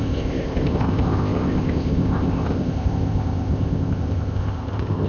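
PCC articulated tram running on street track over a cobbled road, a steady low rumble mixed with wind buffeting the microphone. A car passes close near the end.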